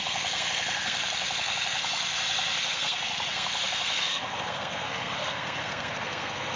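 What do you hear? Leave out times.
Large sawmill circular saw ripping a teak log lengthwise, its blade and drive running under load in a steady mechanical din.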